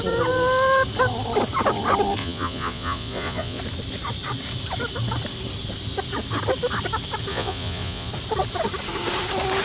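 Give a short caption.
Brown hens clucking in many quick short notes.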